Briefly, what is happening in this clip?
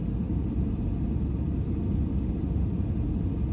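Steady low rumble of jet airliner cabin noise, engines and airflow, heard from inside the cabin during the descent to landing.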